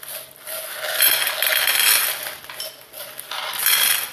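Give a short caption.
Dried chickpeas pouring and rattling out of a glass baking dish into a bowl.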